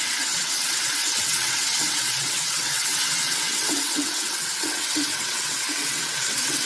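Onions, garlic and boiled moringa drumstick pulp sizzling steadily in hot oil in a kadai while a metal spatula stirs them.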